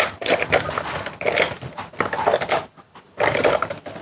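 Drawing a line on pattern paper: irregular scratchy strokes with small clicks and rustles of the ruler and paper being handled.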